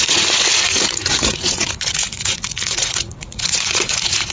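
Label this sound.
plastic packaging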